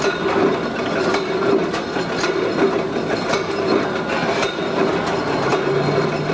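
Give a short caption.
Steady din of metal-pressing machinery in an aluminium cookware workshop, with scattered metallic clanks and knocks throughout.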